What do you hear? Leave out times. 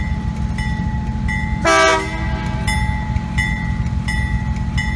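Diesel locomotive's multi-chime air horn sounding the grade-crossing signal: two long blasts, a short one and a final long one. A low engine and rail rumble runs under it, heavier before the first blast.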